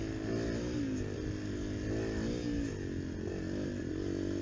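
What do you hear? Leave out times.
Dirt bike engine running under load, its pitch rising and falling again and again with throttle and gear changes, heard from on the bike itself.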